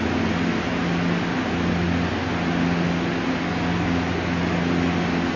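Steady fan noise with a constant low electrical hum, typical of machinery cooling fans or air conditioning running in a workshop.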